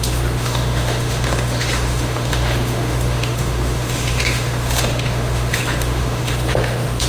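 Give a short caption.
Close-miked eating.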